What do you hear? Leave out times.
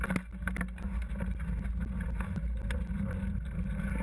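Downhill mountain bike running fast over a dirt forest trail: constant rattling, clicks and knocks from the bike and its mounted camera over roots and stones, under heavy wind noise on the microphone.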